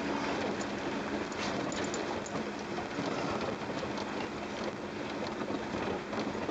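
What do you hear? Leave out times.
A 4x4's engine and tyres on a stony desert track, heard from inside the cabin: a steady low hum with scattered small knocks and rattles.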